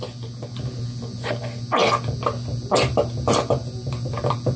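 A nearly empty plastic squeeze bottle of glue sputtering as it is squeezed, giving three short spluttering bursts in the second half. Small clicks come from a stick stirring in a plastic container.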